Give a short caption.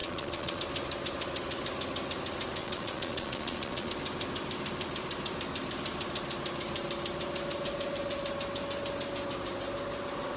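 Richpeace multi-needle quilting machine stitching at 400 rpm: a rapid, even clatter of the needle bar, with a steady hum underneath.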